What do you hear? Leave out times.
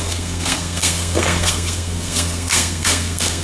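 A tarot deck being shuffled by hand.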